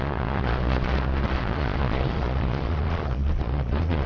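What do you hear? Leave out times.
Wind buffeting the microphone of a scooter rider at about 50 to 65 km/h: a loud, steady low rumble with rapid flutter.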